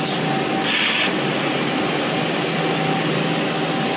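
Spirax Sarco thermodynamic (TD) steam trap discharging through a hose with a steady hiss of live steam that it leaks even while shut. Two short, louder blasts of steam come about a quarter second and about a second in as the trap cycles open.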